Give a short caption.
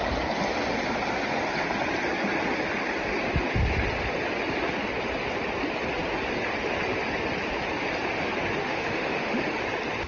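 Shallow river water running and babbling over pebbles and stones, a steady rushing sound.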